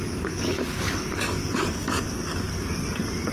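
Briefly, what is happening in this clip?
Steady high-pitched insect chorus.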